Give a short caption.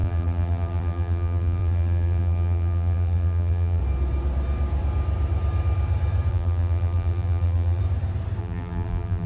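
EMD GT36HCW diesel-electric locomotive (class 060DS) standing with its two-stroke diesel engine running.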